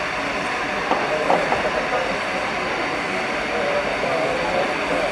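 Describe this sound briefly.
Distant voices calling out, with no clear words, over a steady background noise.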